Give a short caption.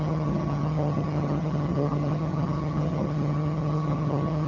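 Bambu Lab X1 Carbon 3D printer running a print while standing on rubber noise-cancelling feet: a steady hum of fans, with the motors whirring and fluttering underneath.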